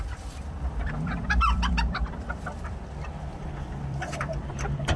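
Chicken clucking in a short run of calls about one and a half seconds in, over a low steady hum.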